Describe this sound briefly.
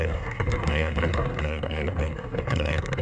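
Wind buffeting the microphone of a camera riding on a mountain bike, over the rumble of tyres on a dirt trail, with frequent knocks and rattles as the bike goes over bumps.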